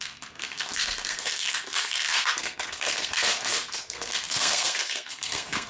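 Foil trading-card pack wrapper being torn open and crinkled by hand, a run of loud crackling rustles with the loudest crinkles about two and four and a half seconds in, stopping abruptly at the end.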